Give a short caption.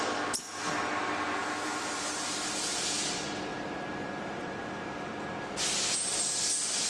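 BK 60 orbital riveting unit cycling.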